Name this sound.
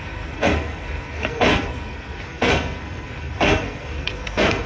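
hammer tapping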